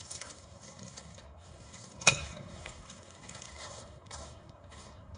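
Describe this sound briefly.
Crisp petit beurre biscuits snapped by hand into a glass bowl, in several bursts of dry snapping and crumbling.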